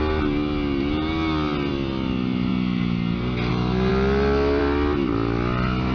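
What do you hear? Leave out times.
A small mini-bike engine heard onboard at racing speed, running hard, its pitch climbing under throttle and dropping back many times as it laps the track.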